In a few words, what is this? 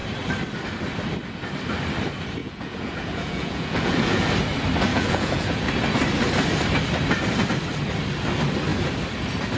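freight train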